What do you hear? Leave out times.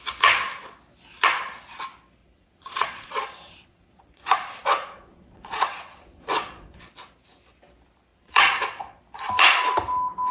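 Kitchen knife chopping a yellow bell pepper on a cutting board.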